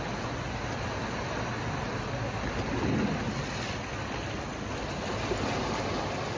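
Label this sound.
surf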